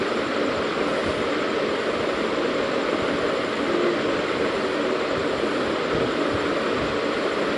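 Steady, unchanging background rushing noise with no distinct events.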